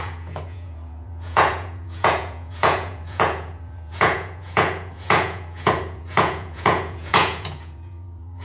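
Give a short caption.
Cleaver chopping peeled squash on a plastic cutting board.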